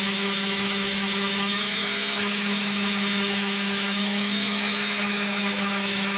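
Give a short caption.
A table saw cutting small pieces of wood, a dense rushing noise.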